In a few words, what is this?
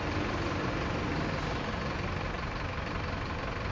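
vehicle engine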